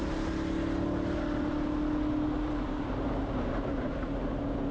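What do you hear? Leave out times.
Straight-piped C6 Corvette's LS2 V8 exhaust heard from inside the cabin, pulling with its pitch climbing.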